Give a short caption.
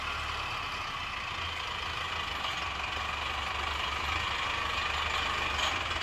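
Mahindra Arjun tractor's diesel engine running steadily close by.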